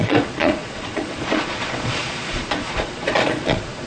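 Metal clicks and clinks as a chrome towel ring's base is fitted over its metal wall bracket: two sharp clicks in the first second, then lighter ticks and another pair of clicks a little past three seconds.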